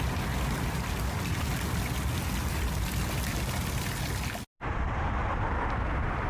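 Stone fountain's water splashing and spilling into its basin, a steady rushing hiss. It cuts off abruptly about four and a half seconds in, and a duller steady outdoor rush follows.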